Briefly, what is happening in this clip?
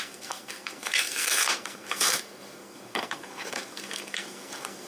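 Handling noises on a metal workbench: a sheet of cardboard and packaging being set down and moved. There are scattered sharp taps and rustles.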